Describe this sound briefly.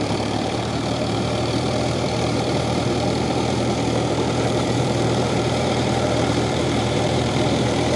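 Swaraj 855 FE tractor's three-cylinder diesel engine running steadily under load while it drives a rotavator through a flooded paddy field.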